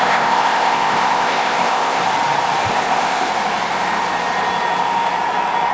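MTH O-gauge model diesel locomotive running on its onboard sound system: a steady rushing noise with a faint steady whine.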